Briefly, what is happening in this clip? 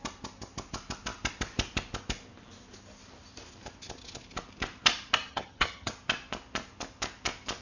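Bristle scalp-massage brush worked rapidly over hair and scalp.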